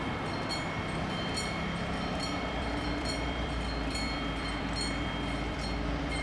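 Level crossing warning bells ringing in a steady repeating strike, a bit more than one stroke a second, each stroke leaving a sustained metallic ring. A low steady hum comes in about two and a half seconds in as the barriers come down.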